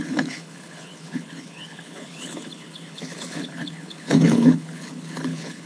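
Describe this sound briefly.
Handling noise: a few dull thumps and scuffs as a metal stake and a wooden board are worked by hand at the ground.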